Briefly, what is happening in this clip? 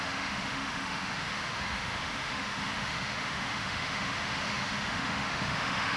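Case IH combine harvesting soybeans.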